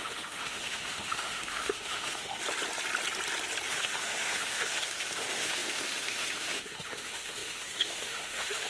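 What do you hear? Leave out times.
Water gushing from a pipe, splashing over hands and into a wide metal basin while crabs are washed.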